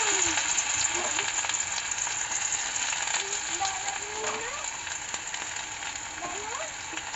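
Chopped garlic and ginger sizzling in hot oil in a wok: a steady crackling hiss that slowly grows a little quieter.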